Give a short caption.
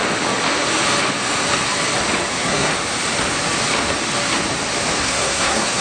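West Midlands Railway Class 323 electric multiple unit running slowly past at close range, its wheels clacking over pointwork with a steady rushing noise.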